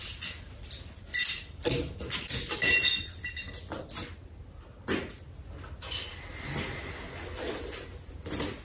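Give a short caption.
Metal chain rattling and clinking as a chain hoist and lifting chain are handled to rig and raise a steel plate, with scraping and knocks.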